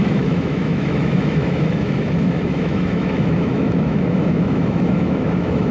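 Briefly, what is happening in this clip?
Steady, loud running noise of a locomotive-hauled passenger train's coaches, wheels rumbling on the rails, heard from an open window with air rushing past.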